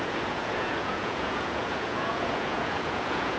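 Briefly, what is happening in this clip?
Steady rush of flowing water, with faint distant voices of people.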